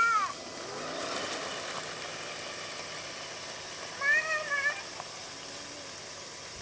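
A young child's high-pitched wordless squeals: one at the very start and a few short ones about four seconds in, over a steady faint hiss.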